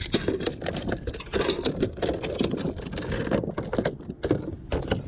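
A landed bass flopping on a wet plastic kayak deck: an irregular run of slaps, knocks and thumps.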